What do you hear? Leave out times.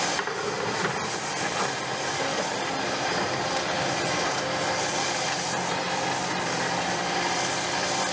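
Caterpillar 330F hydraulic excavator running steadily, its diesel engine and hydraulics working under load as it swings and digs its bucket into broken concrete, with a few knocks and clatters of rubble.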